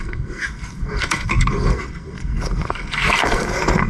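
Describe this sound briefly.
Footsteps and shuffling on gravel, with scattered knocks and clicks as a nail-studded wooden board is picked up and handled.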